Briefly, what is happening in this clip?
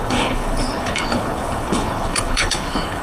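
A metal spoon clinking against a glass sauce boat and a ceramic plate as tomato sauce is spooned out.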